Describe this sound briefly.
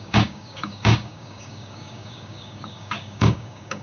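Kitchen knife chopping through ginger onto a plastic cutting board.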